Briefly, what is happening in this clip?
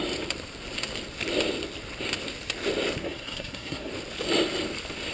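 Mountain bike rolling along a dirt singletrack covered in dry leaves: tires crunching and rustling through the leaves.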